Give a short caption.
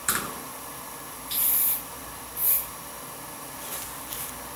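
A few light clicks.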